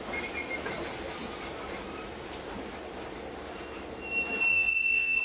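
Heritage passenger train rolling around a curve, its steel carriage wheels rumbling on the rails with a couple of brief squeals near the start. About two-thirds of the way through, a loud, steady, high-pitched wheel squeal sets in and becomes the loudest sound.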